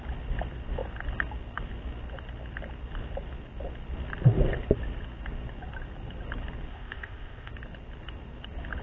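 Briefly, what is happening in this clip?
Muffled water sound picked up by a camera held underwater: a steady low rumble with scattered faint clicks and crackles, and a few dull thumps.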